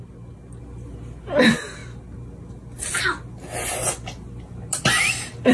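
A child's sudden sharp vocal outburst, like a sneeze or yelp, about one and a half seconds in, then a few short breathy sounds and another brief cry near the end: reactions to biting into a sour lemon slice.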